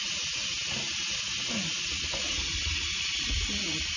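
Instant Pot electric pressure cooker venting steam through its release valve: a steady hiss as the pressure is let out after cooking. The lid stays locked until the venting stops.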